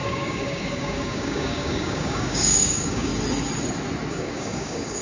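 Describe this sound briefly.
GWR Hitachi Intercity Express Train (Class 80x) moving alongside the platform. Its wheel-and-rail rumble grows steadily louder, with steady electric whines and one whine that slowly rises in pitch.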